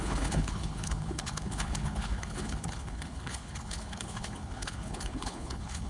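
Racing pigeons pecking seed from a wooden feeder trough: an irregular run of small sharp clicks as their beaks strike the grain and wood. Near the end a louder hiss comes in.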